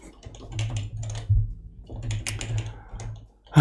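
Typing on a computer keyboard: runs of quick keystroke clicks separated by short pauses. Just before the end, a short laugh starts.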